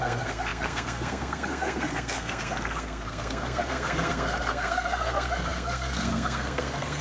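Suzuki Jimny on rubber track conversion units crawling slowly through a muddy puddle: a low, steady engine note under the churning of the tracks and water sloshing in the mud.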